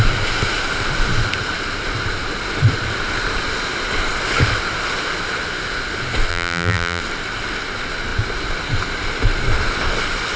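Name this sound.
river rapids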